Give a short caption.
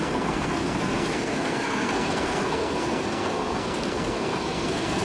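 Freight train cars rolling past at close range.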